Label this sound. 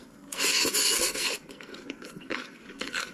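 chewing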